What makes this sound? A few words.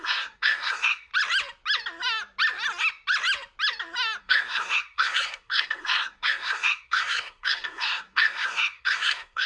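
dog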